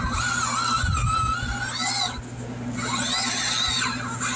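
Electric motor of a 1/18-scale Furitek Fury Wagon RC crawler whining in two spells of about two seconds each, its pitch wavering up and down as it crawls over rocks.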